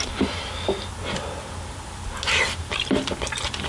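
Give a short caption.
Eating pho.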